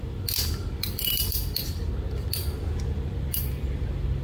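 Light scattered clicks from handling a Shimano Stella spinning reel and its freshly taped spool, with a fast run of ratchet-like clicks just before the end.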